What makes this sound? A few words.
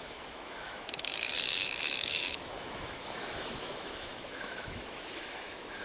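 fishing reel drag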